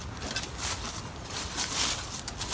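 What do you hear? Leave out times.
Dry bamboo leaves crackling and rustling as a long-handled digging tool jabs and scrapes into the leaf litter and soil to dig up a bamboo shoot, in irregular scrapes and crunches.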